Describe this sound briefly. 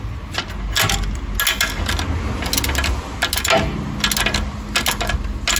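Hand ratchet wrench clicking in irregular runs on a socket and extension while the steering-knuckle arm stud nuts are tightened, with metal-on-metal taps and scrapes.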